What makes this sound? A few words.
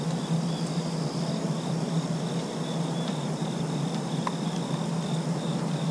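insect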